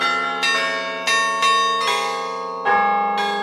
Bd Joseph Hentgès, Seclin, France - Collégiale de l'église St-Piat - Seclin
Collégiale de l'église St-Piat - Seclin (Nord)
Avec le Maître carillonneur Thomas Roeland.